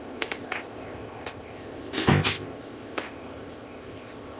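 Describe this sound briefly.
Whole fish and a knife handled on a plastic cutting board.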